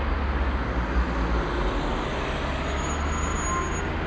heiligenhaus, hauptstrasse, traffic
verkehrsgeräusche an der hauptstrasse, mittags
project: :resonanzen - neanderland - soundmap nrw: social ambiences/ listen to the people - in & outdoor nearfield recordings, listen to the people